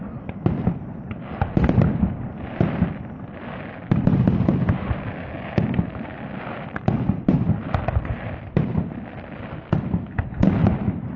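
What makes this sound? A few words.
fireworks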